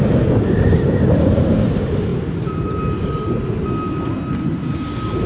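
Heavy diesel engines of a wheel loader and a tipper truck running under load, a steady low rumble. About two and a half seconds in, a reversing alarm starts, sounding long beeps about once a second.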